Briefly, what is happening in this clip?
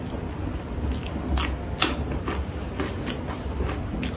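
Close-miked chewing of a mouthful of satay meat: soft wet mouth clicks and smacks, scattered irregularly.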